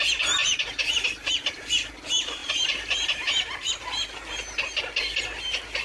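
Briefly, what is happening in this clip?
Heron nestling giving faint, rapid clicking begging chatter in repeated bursts.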